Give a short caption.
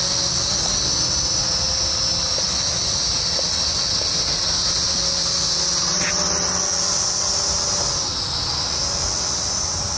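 Small toy quadcopter's motors and propellers in flight: a steady high buzzing whine whose pitch wavers up and down as the drone manoeuvres.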